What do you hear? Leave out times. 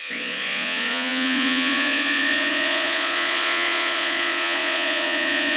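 Brushed universal motor from an LG or Samsung washing machine, its stator winding wired in series with the brushes and run straight off 220 V mains.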